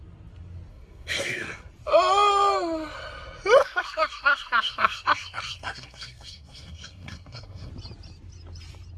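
A person's voice, not words: a drawn-out high exclamation, then a run of laughter that trails off, over a low steady hum.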